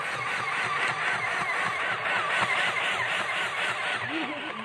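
Portable electric sewing machine running steadily, its motor humming and needle stitching in a rapid, even rhythm.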